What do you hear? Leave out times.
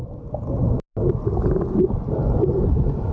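Muffled underwater rumble and gurgling of moving water, picked up by a submerged camera.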